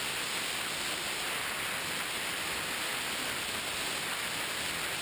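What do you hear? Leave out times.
Steady loud rush of wind over a GoPro camera riding on a flying Skywalker X5 RC plane, a constant hiss with no clear motor tone.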